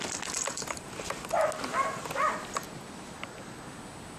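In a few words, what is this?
dog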